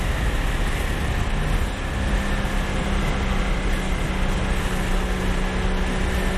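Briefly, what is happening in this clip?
Honda VF750F Interceptor's V4 engine running while riding, under steady wind noise on the helmet microphone.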